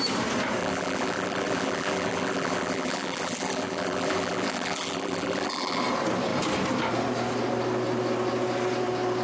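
Bourg AE22 booklet maker (stapler, folder and trimmer) running, with a steady mechanical hum and sharp knocks every second or so as booklets pass into the trimmer.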